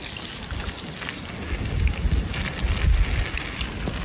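Low wind rumble on the microphone, growing stronger in the second half, with a few faint clicks.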